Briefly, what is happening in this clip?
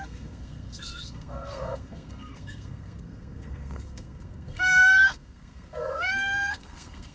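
Young kittens mewing over and over: about ten short, high-pitched mews that rise in pitch.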